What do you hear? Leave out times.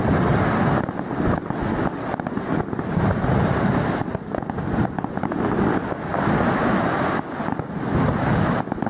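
Aerial fireworks display.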